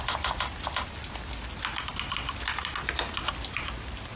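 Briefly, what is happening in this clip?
Typing on a computer keyboard.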